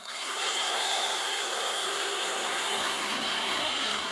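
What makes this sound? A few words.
electric knife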